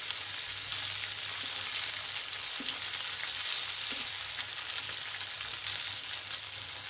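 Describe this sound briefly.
Boiled, flattened taro root (arbi) pieces shallow-frying in hot oil in a nonstick wok, a steady sizzle, with light taps and scrapes of a wooden spatula as the pieces are turned over.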